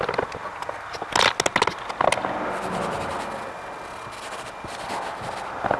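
Paint roller spreading oil-based primer-sealer over a plywood panel, a faint sticky crackle and scrape of the roller. A quick cluster of sharp clicks comes about one to two seconds in.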